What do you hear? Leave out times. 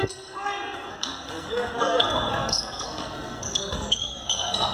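Basketball game in a gym: a ball dribbled on the hardwood court amid players and spectators calling out, echoing in the large hall.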